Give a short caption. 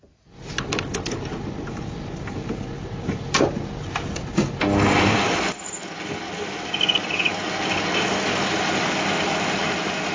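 Small metal lathe turning the outside of a steel tube held in its three-jaw chuck: a steady running and cutting noise with a thin high whine, preceded by a few sharp knocks and clatter.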